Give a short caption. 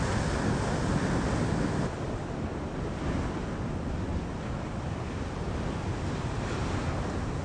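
Black Sea storm waves surging and crashing against the harbour, a continuous heavy roar with wind buffeting the microphone.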